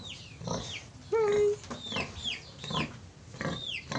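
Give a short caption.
A domestic pig grunting in short, repeated grunts, with a bird's high, falling chirps coming in between.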